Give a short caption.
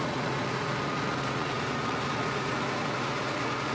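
Chiltern Railways Class 68 diesel-electric locomotive's engine running loud and steady. The engine tone slides down.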